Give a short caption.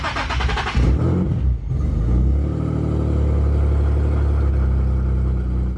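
Nissan 370Z's turbocharged 3.7-litre V6 cranked and started on its freshly flashed ECU tune.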